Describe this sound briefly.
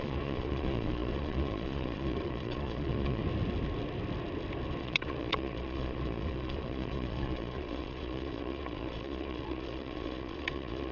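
Steady rumble of wind buffeting the microphone and tyre noise from a bicycle rolling along an asphalt road, with a few sharp clicks from the bike scattered through.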